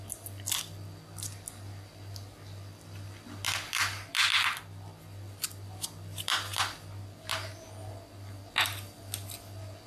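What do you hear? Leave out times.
Scattered small clicks and taps of a precision screwdriver and tiny screws against the plastic and metal frame of a Huawei Y7 Prime phone being taken apart.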